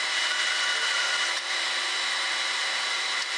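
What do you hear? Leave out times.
Metal lathe turning a 40Kh steel bar between centres, the cutting tool working the spinning steel in a steady machining noise. A few thin high tones run steadily through it.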